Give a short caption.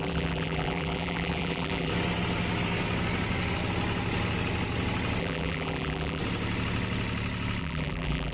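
Tractor engine sound idling steadily, its note shifting a few times.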